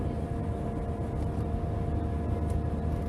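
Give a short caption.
Jet airliner engines droning steadily, heard from inside the cabin: a low rumble with a few steady whining tones on top.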